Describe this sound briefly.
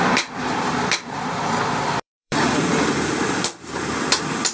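Hand hammer striking a red-hot bar of car-axle steel on a steel anvil: a dozen or so ringing blows at an uneven pace, some in quick runs, over a steady background rush.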